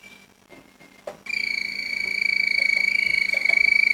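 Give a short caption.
Male Malinois (Waterslager) canary singing.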